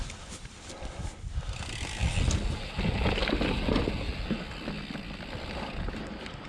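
Mountain bike climbing a rocky, rooty trail: tyres rolling and knocking over rock and roots, with rattling clicks from the bike. It is busiest and loudest from about one and a half to four and a half seconds in.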